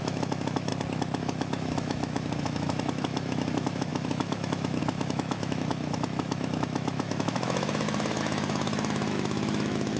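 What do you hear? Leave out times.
Small piston engine of a large radio-controlled model warplane running steadily.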